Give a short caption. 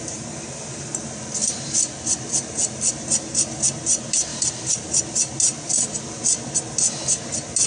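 Kitchen knife shaving thin slivers off a burdock root (sasagaki).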